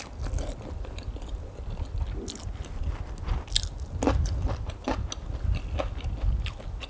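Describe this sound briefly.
Close-miked eating: chewing and biting raw sweet shrimp and soft rice noodles.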